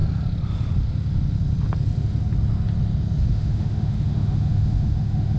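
Pickup truck's engine running, a steady low rumble.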